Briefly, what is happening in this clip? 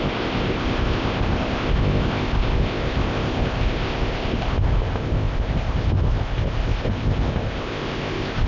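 A multirotor drone's motors and propellers whirring steadily, heard from the drone itself, with a loud rushing of air over the microphone.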